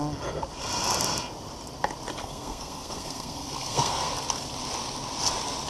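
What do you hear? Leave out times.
Honeybees buzzing in numbers around their wild nest as it is smoked for a honey harvest, with rustling and handling noises rising and falling several times.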